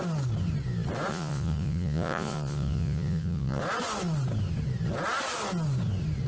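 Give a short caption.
Yamaha MT-09's three-cylinder engine free-revving through a Scorpion Serket Taper exhaust.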